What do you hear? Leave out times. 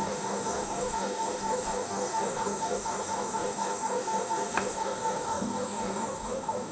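Drill press running slowly at 250 RPM while a brass tube in its chuck bores through a rubber plug: a steady motor hum with a fast, even pulse.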